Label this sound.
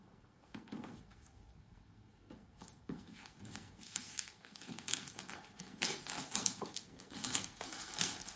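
plastic wrap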